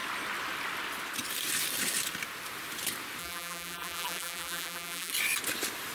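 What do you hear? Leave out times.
Metal fire tongs clinking against a metal can and knocking charred firewood as the half-burnt logs are lifted out and dropped onto a fire pit, with several sharp clatters over a steady hiss.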